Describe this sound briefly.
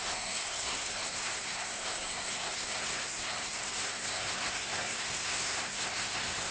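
Several braiding machines running together, their bobbin carriers circling to give a steady high hissing whir.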